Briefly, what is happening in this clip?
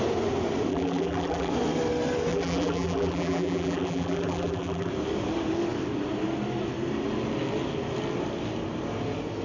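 A pack of dirt modified race cars running at speed around a clay oval, several V8 engines overlapping with their pitch wavering up and down through the turns.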